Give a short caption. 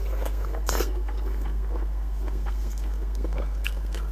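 Close-miked chewing and biting of braised large intestines in chili sauce: wet smacking and sucking, with a few louder slurps. A steady low hum runs underneath.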